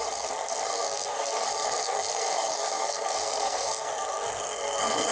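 Antique 1920s violet ray high-frequency device running, its spark gap giving a steady harsh buzz with a few brief crackles. It works but with little power, which the owner puts down to its old paper-and-aluminium-foil condenser.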